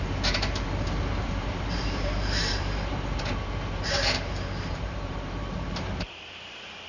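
Crane engine running steadily with a low rumble, with several short hisses of air over it. The engine sound cuts off abruptly about six seconds in, leaving a quieter background.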